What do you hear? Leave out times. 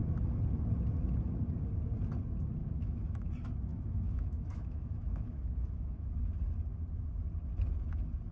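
Cabin noise in an Airbus A380-841 rolling out on the runway after touchdown: a deep, steady rumble that slowly dies away as the aircraft slows, with a few light clicks and rattles.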